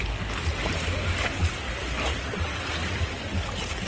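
Small waves washing and splashing in the shallows at the shoreline, with wind buffeting the microphone as a steady low rumble.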